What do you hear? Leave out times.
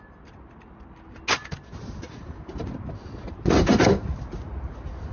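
Wood knocking as boards are handled.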